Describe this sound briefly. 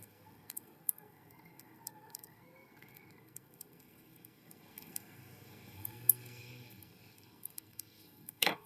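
Cordless rotary tool with a small cutting disc running at high speed, cutting into a black plastic housing from an impact driver.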